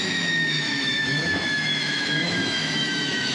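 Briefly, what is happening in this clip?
Mitsubishi Lancer Evolution X's turbocharged 4B11 inline-four on a chassis dyno.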